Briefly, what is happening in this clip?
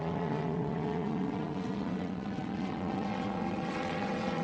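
The MOKI 250cc five-cylinder radial petrol engine of a quarter-scale CARF F4U Corsair model plane runs steadily in flight overhead. Its propeller drone rises and falls gently in pitch as the plane circles.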